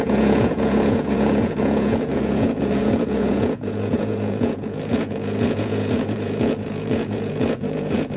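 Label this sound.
loudspeaker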